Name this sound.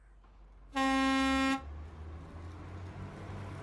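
vehicle horn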